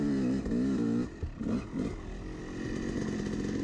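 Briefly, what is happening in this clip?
Yamaha YZ250X two-stroke dirt bike engine heard from the rider's seat, revving up and down again and again as it is ridden hard over rough ground.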